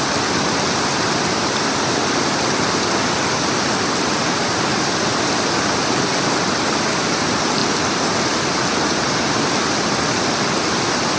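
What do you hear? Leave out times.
Creek water rushing over rocks in a stretch of rapids, a steady, unbroken rush.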